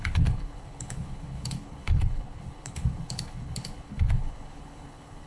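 Computer keyboard keys and mouse buttons clicking at an irregular pace, about a dozen separate clicks, some with a duller knock.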